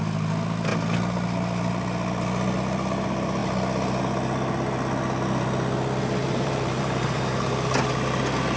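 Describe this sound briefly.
Diesel engine of an Ashok Leyland tipper lorry pulling away over rough ground, revving up and dropping back several times as it changes gear.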